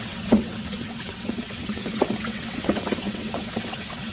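Kitchen faucet running, its stream pouring over a ball of ice held in the hand and splashing into the sink, with a few brief knocks and splashes, the sharpest about half a second in.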